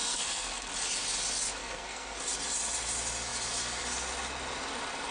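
Belt grinder running, with a curved sheet-metal piece pressed against the moving belt in repeated passes. Each pass gives a hissing grind over the steady hum of the motor as the welded piece is ground smooth.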